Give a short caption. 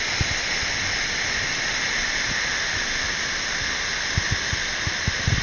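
Small waves washing onto a sandy shore, a steady soft hiss of surf.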